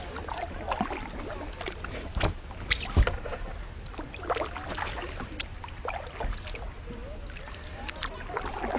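Kayak paddle strokes: the blades dip and pull through calm water with irregular splashes and drips, and a few sharp knocks, the loudest about three seconds in.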